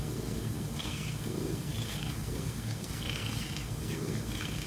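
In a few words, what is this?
cat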